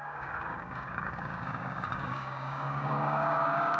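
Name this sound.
rally car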